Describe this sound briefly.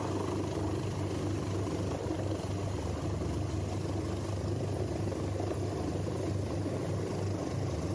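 Helicopter rotor and engines running loud while it hovers close overhead.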